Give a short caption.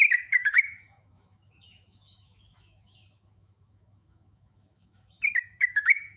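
Yellow-vented bulbul (trucukan) singing.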